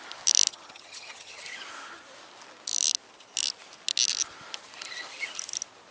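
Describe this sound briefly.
Spinning reel's drag ratcheting in about nine short, irregular high-pitched bursts as a hooked fish pulls against the line while it is played in.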